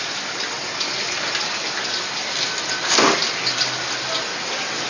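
Fried bread pakodas being set down and arranged on a wooden serving board: a faint steady hiss with light scattered ticks, and one sharp knock about three seconds in.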